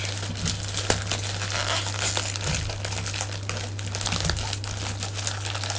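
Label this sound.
plastic wrapping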